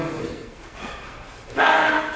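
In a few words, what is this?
shouting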